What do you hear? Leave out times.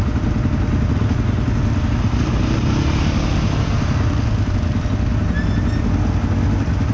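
ATV (quad bike) engines running steadily close by: a constant low drone.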